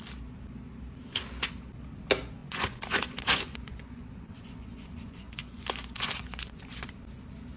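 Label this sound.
coffee grinder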